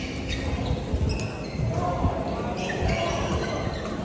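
Badminton rallies in a large echoing sports hall: rackets hitting shuttlecocks in sharp clicks, with sneakers squeaking on the court floor.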